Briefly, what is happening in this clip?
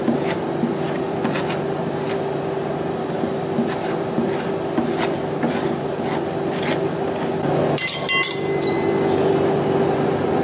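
Metal spatula tapping and scraping on the frozen steel plate of a rolled-ice-cream cold pan, heard as sharp, irregular clicks over a steady hum.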